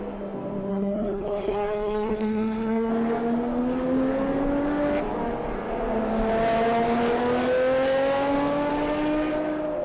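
Ferrari track cars' high-revving engines accelerating on the circuit. The engine note climbs steadily in pitch, drops back about four and a half seconds in, then climbs again.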